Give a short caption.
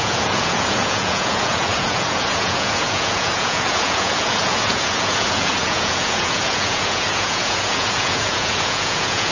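Rain falling steadily: an even, unbroken hiss with no single drops or other events standing out.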